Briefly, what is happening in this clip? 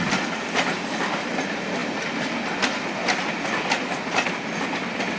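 Southern Railway Battle of Britain class 4-6-2 No. 34067 Tangmere, a three-cylinder steam locomotive, passing close by with a steady hiss of steam.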